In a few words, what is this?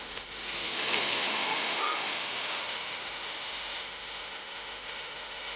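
frying food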